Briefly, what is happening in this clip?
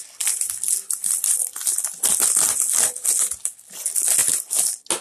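USPS Priority Mail padded plastic mailer crinkling and crackling in irregular spurts as hands open it and reach inside for the contents.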